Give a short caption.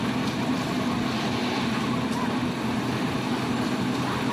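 Diesel engines of concrete mixer machines running steadily at work.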